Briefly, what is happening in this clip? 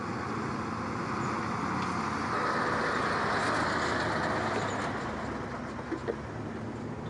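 Caterpillar D7R bulldozer's diesel engine running steadily under load as the dozer pushes dirt, a constant engine drone at a steady pitch.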